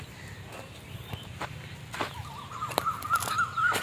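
Outdoor bird sounds: a wavering, warbling whistle-like call comes in about two and a half seconds in and runs on, over faint background noise with a few light clicks.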